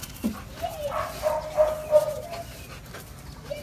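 A young dog whining: one long, high whine that starts about a second in and holds for nearly two seconds, then a short falling whine near the end.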